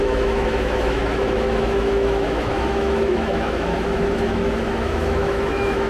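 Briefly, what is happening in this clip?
City buses idling at a stop.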